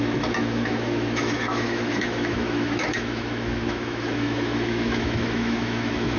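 Scattered metallic clinks and taps of hand tools working on a motorcycle, the sharpest about two and a half seconds in and another near the end, over a steady background hum.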